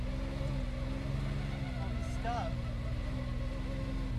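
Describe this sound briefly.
Can-Am Maverick X3 side-by-side's turbocharged three-cylinder engine heard from on board, its revs rising and falling as the throttle is worked over a rough, muddy trail.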